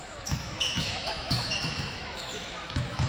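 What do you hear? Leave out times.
Basketball being dribbled on a hardwood gym floor, with repeated thuds, sneakers squeaking from time to time and spectators' voices in a large gym.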